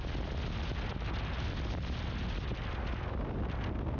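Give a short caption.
Heavy wind buffeting the microphone of a moving motorcycle, with the motorcycle's engine running steadily underneath.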